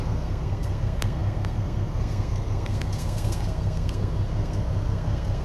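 Semi truck's diesel engine idling steadily: an even low rumble, with a few faint clicks over it.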